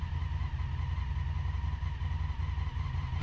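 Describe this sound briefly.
Honda Africa Twin Adventure Sports motorcycle's 998 cc parallel-twin engine running loudly through its exhaust.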